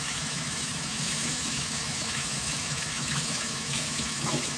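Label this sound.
water tap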